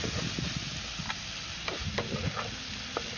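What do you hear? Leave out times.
Sliced water lily stems and minced pork sizzling in a frying pan, with a spatula clicking and scraping against the pan as they are stirred.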